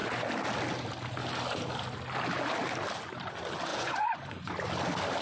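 Water sloshing and splashing as someone wades through shallow floodwater, in uneven surges. A brief high note stands out about two-thirds of the way in.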